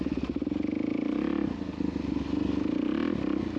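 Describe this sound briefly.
Single-cylinder four-stroke motorcycle engine running under way, its pitch rising and falling as the throttle is opened and eased off.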